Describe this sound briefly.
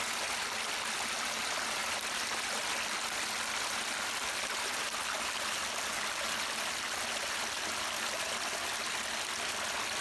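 A small cascade in a shallow stream, water spilling in many thin streams over a rock ledge and splashing onto mossy rocks below. It makes a steady, unbroken rushing splash, mostly high-pitched.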